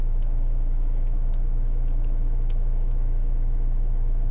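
Low, steady hum of a car's engine idling, heard from inside the cabin, with a few faint clicks as plastic steering-wheel cover pieces are handled.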